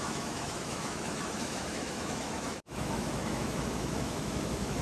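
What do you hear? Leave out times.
Steady, dense din of jute mill machinery running, with no clear beat.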